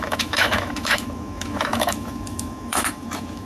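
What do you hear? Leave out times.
Irregular small metallic clicks and ticks of threaded coax connectors being unscrewed and handled at an antenna analyzer's port.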